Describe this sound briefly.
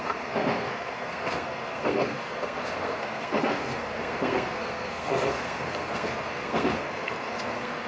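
Diesel railcar running on jointed track, heard from inside the car.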